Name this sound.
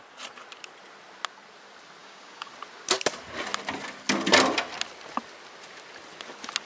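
rustling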